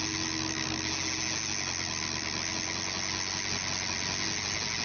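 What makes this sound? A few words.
fishing reel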